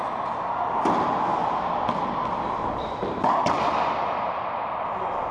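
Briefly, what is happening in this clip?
A racquetball rally: the hollow rubber ball cracks off racquets and the court walls again and again, each hit echoing in the enclosed court, over a steady background hiss.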